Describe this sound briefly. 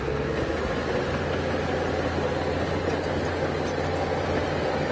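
Heavy diesel engine of earthmoving machinery running steadily.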